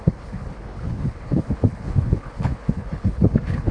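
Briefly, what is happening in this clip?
Wind buffeting the microphone of a moving motorcycle trike, irregular low gusts and thumps, with a faint steady hum underneath.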